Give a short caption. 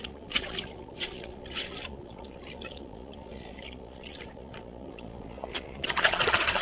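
Water splashing and sloshing as an American alligator takes food beside a boat: scattered small splashes.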